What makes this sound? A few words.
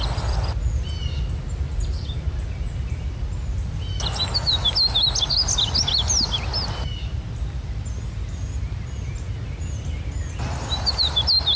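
painted bunting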